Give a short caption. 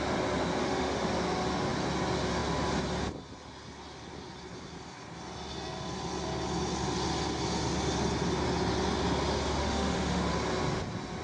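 Caterpillar M315 wheeled excavator's diesel engine running under hydraulic load as the boom and bucket move and the machine drives, the engine note steady and heavy.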